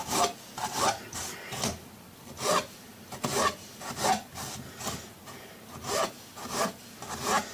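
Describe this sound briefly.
Kitchen knife cutting raw potato slices into sticks for fries on a plastic cutting board.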